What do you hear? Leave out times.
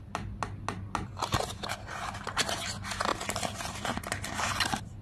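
A small cosmetic eyeshadow jar and its cardboard box being handled and opened.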